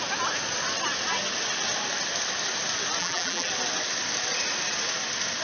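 Steady splashing of running fountain water, with people's voices faint in the background.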